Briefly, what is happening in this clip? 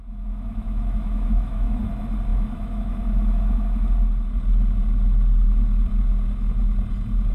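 Robin DR400's piston engine and propeller running steadily at taxi power, heard from inside the cockpit.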